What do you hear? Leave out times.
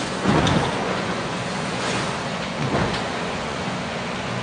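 Aboard an IMOCA 60 racing yacht in heavy weather.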